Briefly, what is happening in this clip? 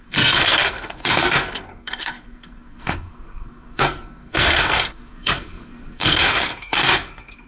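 A small sledge hammer striking steel centering punches seated in the holes of a jack's aluminum side plate, marking hole centres on a steel plate clamped beneath.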